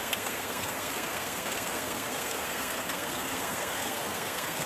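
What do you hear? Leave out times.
Steady rain, an even continuous hiss with scattered small drop ticks.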